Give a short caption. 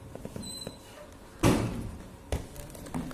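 Hard plastic retail packaging of an action camera being handled: light rustling and small clicks.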